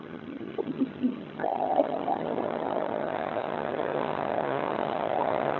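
Squirrel-cage blower on a maple-sap evaporator's steam-away preheater coming on about one and a half seconds in and then running as a steady rushing noise, forcing air up through the incoming raw sap to make a mock boil.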